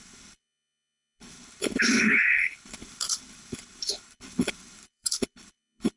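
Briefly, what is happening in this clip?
Computer mouse clicking.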